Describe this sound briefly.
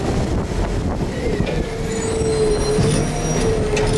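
Garbage truck's engine and hydraulic packer running.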